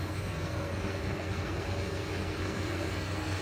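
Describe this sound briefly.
Doosan DX225LCA crawler excavator's diesel engine running with a steady low hum.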